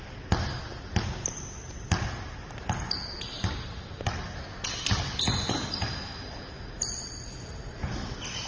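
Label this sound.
basketball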